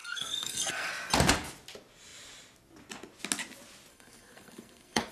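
A door squeaking on its hinges, then shutting with a heavy thud about one and a half seconds in, followed by a few light knocks.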